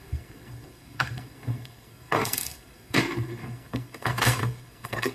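Plastic bottom access cover of a Packard Bell laptop being pried up and lifted off: a series of separate clicks and knocks as its clips let go and the plastic taps against the case.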